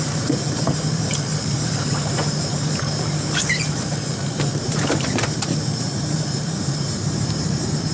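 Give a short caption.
Outboard motor running steadily at trolling speed, with water splashing along the hull, a few scattered clicks and a couple of short squeaks.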